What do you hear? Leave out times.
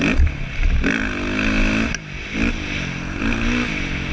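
Dirt bike engine heard from a helmet-mounted camera while riding over rough ground, its pitch rising and falling again and again with the throttle, with a steady rushing hiss and frequent sharp knocks.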